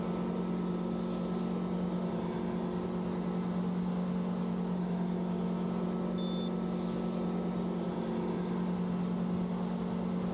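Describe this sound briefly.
Ski tow boat's engine running steadily at towing speed while pulling a slalom water skier, a constant loud drone heard from on board.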